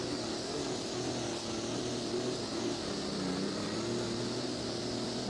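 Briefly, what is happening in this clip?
Pulling tractor's engine at full throttle under load, heard close up through its twin upright stacks, the pitch wavering as it pulls.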